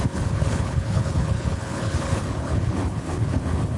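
Boat motor running while the boat is under way, with heavy wind rumble on the microphone.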